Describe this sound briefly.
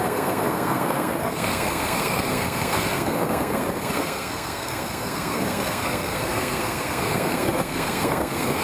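Airflow rushing over the onboard camera of a Skywalker FPV model plane in flight.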